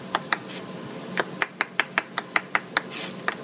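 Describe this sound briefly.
Chef's knife dicing carrots on a white plastic cutting board.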